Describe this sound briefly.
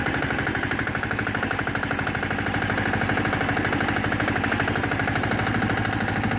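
Ford T-1000 garden tractor's replacement engine running steadily with a rapid, even exhaust beat.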